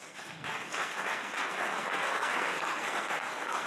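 Audience applauding: many hands clapping, starting just after the speech stops and building up over the first second into steady, dense applause.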